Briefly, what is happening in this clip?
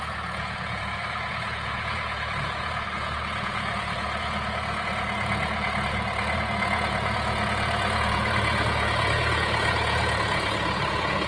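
Preet 6049 tractor's diesel engine running steadily under load while pulling a cultivator through tilled soil.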